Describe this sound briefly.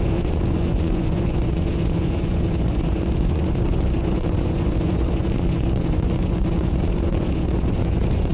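Onboard sound of an FPV model aircraft's electric motor and propeller in flight: a steady hum over heavy wind rush.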